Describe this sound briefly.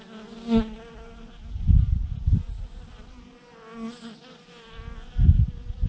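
A swarm of honeybees buzzing around their cluster on a branch, a wavering drone as single bees fly close past and away.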